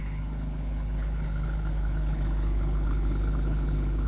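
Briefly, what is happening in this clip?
2010 BMW 535i xDrive wagon's twin-turbo 3.0-litre inline-six idling steadily shortly after a cold start, at about 1,000 rpm.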